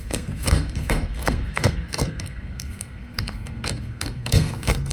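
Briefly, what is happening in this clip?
Irregular small clicks and taps of a precision screwdriver working the screws of a laptop's plastic-and-metal chassis while a rear vent bracket is unscrewed.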